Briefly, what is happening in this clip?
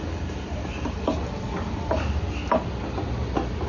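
A spatula stirring basmati rice in a metal pot, knocking against the pot in about six sharp taps, over a steady low hum.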